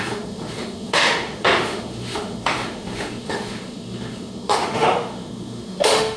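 Utensil scraping thick cake batter out of a plastic blender jar into a round metal baking pan: a string of separate short scrapes and knocks, about ten, spread unevenly.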